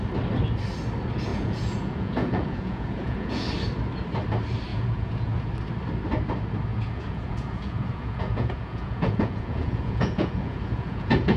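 Commuter electric train running, heard inside the front cab: a steady low rumble of wheels on track with scattered clacks over rail joints, coming thicker near the end as the train rolls onto points.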